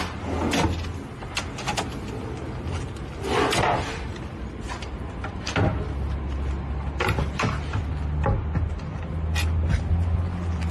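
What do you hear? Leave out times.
Wooden drawers, panels and cabinet doors being opened and closed: a string of irregular wooden clicks, knocks and thuds.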